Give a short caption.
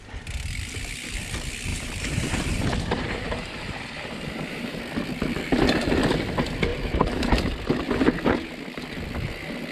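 Specialized Status mountain bike riding fast downhill over rock: tyres rolling, and the chain and frame rattling and knocking over the bumps. Wind buffets the helmet-camera microphone.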